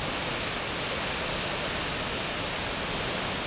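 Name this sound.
river rapids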